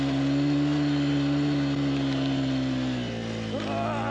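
Dirt bike engine running at steady revs, then settling to a slightly lower pitch about three seconds in.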